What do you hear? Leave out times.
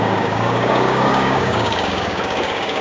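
Auto-rickshaw engine running as the three-wheeler drives, heard from inside its open cab.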